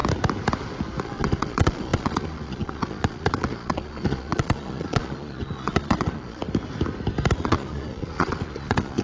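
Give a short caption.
Fireworks display with shells and low-level effects going off in rapid succession: a near-continuous string of bangs and crackles with no break.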